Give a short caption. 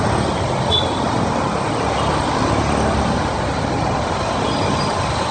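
Steady road traffic noise from passing cars and trucks on a busy city street.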